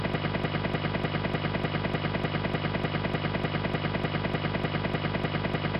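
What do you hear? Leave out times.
BMW 325 rally car engine revving hard on a gravel stage, its pitch climbing and dropping again and again through gear changes and lifts as the car slides past.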